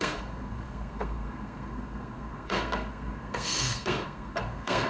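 Wooden chess pawns being picked up and set down on a wooden chessboard: about six sharp clicks and knocks, with the loudest near the end, and a short scraping sound about three and a half seconds in.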